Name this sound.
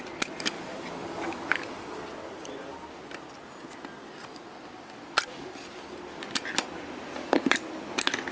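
microphone parts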